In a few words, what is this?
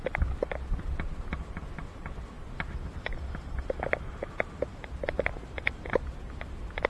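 bicycle rattle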